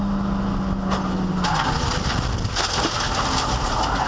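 In-car sound of a Mazda RX-7 endurance race car: a steady engine note, then from about one and a half seconds in a loud crunching, rattling din with several sharp knocks, typical of the car being hit or scraping along.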